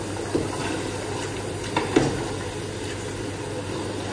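A long wooden spoon stirring chunks of marinated meat in a large aluminium stockpot, with a few short knocks of the spoon against the pot, over a steady background hum.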